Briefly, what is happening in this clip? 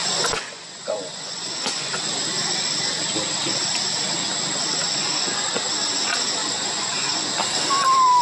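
Steady high-pitched drone of forest insects.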